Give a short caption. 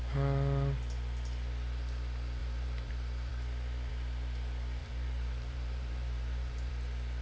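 Steady low electrical hum, mains hum picked up in the headset microphone's recording chain.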